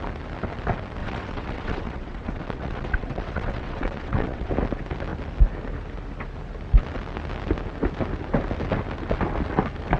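Horse hooves clopping at a walk, irregular knocks over the steady hiss and hum of an old film soundtrack, with a few heavier low thumps.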